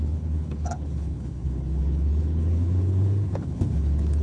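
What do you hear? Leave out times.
Car being driven, its engine humming under a low road rumble, the engine pitch stepping up and down as the car speeds up and slows.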